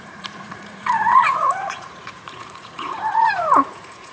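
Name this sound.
kitten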